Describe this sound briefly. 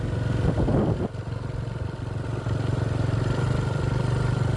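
A motorbike engine runs steadily while riding along a city street, with other motorbikes passing.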